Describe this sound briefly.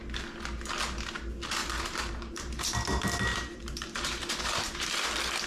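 Rapid light clicking and clattering of a set of plastic measuring spoons being handled.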